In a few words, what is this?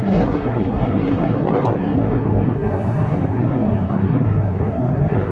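jet engine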